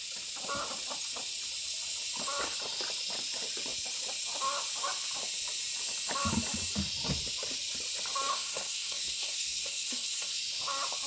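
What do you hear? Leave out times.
Outdoor farmyard ambience: a steady high hiss.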